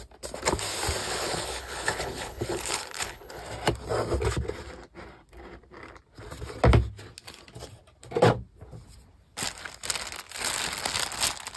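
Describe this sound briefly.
Plastic bag and paper packaging crinkling and rustling as a headset is unwrapped by hand.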